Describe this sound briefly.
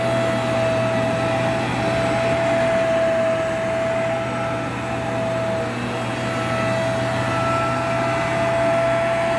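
Bissell PowerClean compact carpet washer running loudly, its motor giving a steady high whine over a low hum as it is pushed back and forth over wet carpet.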